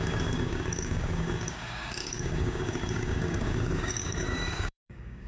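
Electric hand mixer running steadily, its beaters whisking whipping cream in a bowl. Its whine rises slightly about four seconds in, and the sound stops abruptly near the end.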